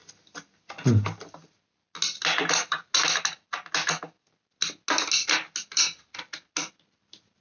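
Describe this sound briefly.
Irregular clicking and ticking of a Torx screwdriver working small screws into the plastic housing of a Dyson Cinetic Big Ball vacuum's cyclone unit, with the plastic parts knocking as the unit is turned in the hands. The clicks come in quick runs with short pauses between.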